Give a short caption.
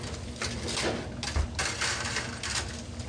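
A breaded pork cutlet deep-frying in hot oil in a commercial fryer: steady sizzling with irregular crackles and pops, one louder pop late on.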